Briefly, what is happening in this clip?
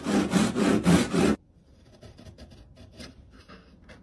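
A carving gouge cutting into a wooden board to hollow a spoon bowl, in a series of short separate scraping cuts. Before that, the loudest part.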